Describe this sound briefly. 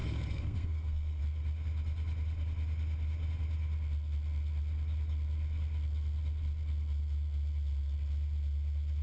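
Pontiac 455 V8 in a Buick station wagon, heard from inside the cabin, running steadily at low speed with a deep, loud low note.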